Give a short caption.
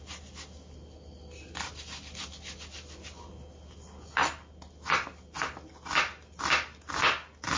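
Chef's knife cutting onions on a cutting board.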